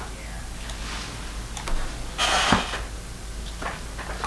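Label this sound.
clicks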